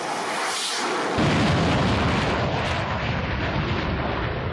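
Sukhoi Su-27 fighter's twin AL-31F turbofan engines at takeoff thrust, a loud rushing jet noise. About one and a half seconds in it turns abruptly louder with a deep rumble added.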